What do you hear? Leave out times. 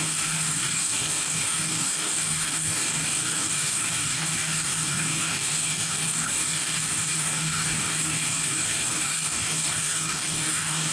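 A steady stream of running water pouring into a tub of shucked scallops, splashing continuously, with a steady low hum underneath.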